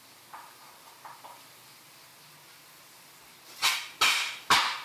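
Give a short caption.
Metal spatula scraping and knocking against a metal wok as fish simmering in sauce is stirred, a few light scrapes.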